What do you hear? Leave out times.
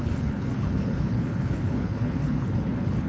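Steady low rumble of engine and tyre noise inside the cabin of a moving car.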